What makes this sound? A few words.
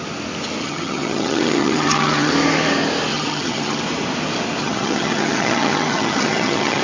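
vehicle traffic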